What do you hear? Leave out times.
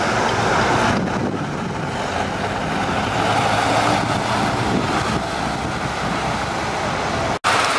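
Isuzu LV-series diesel city buses driving past, engines running and changing as they move off and go by, with steady road noise.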